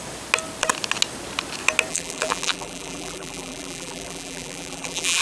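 A quick, irregular run of about a dozen sharp clicks and taps, then a brief soft rustle near the end.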